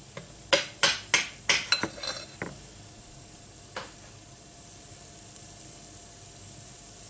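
A metal spoon and silicone spatula knocking and scraping against a glass mixing bowl while batter is scooped out: a quick run of sharp clinks for about two seconds, then one more. Under it runs a faint steady sizzle from batter on the hot waffle iron.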